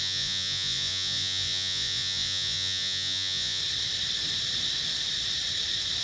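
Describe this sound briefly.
Steady, high-pitched drone of an insect chorus, unchanging in pitch and level.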